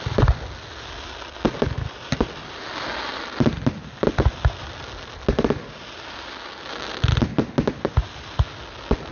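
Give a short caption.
Firework display: a rapid, irregular run of loud bangs from aerial shells bursting.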